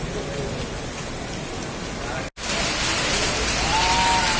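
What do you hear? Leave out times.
Torrential rain mixed with hail pelting wet paving stones, a steady dense hiss.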